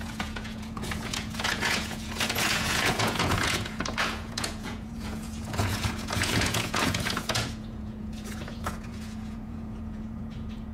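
Paper being handled and crinkling, in two spells of crackly rustling that stop about seven and a half seconds in, over a faint steady electrical hum.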